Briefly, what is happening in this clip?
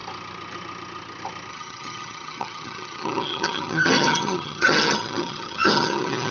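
JCB 3DX backhoe loader's diesel engine running while the backhoe arm digs and loads earth, its note stepping up and down as the machine works.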